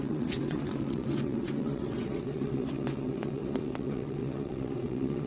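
Steady low machine hum, with light irregular clicks and taps scattered through it.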